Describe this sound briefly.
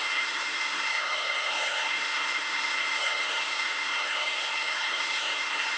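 CNC router's 1.7 kW spindle running at a steady high-pitched whine as a 10 mm cutter mills a PVC block, over a continuous cutting noise from the plastic.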